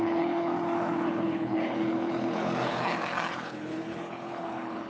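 Pro Truck race trucks' engines running at speed as a pack of three passes on the oval, with a steady engine tone throughout and the loudest pass about three seconds in.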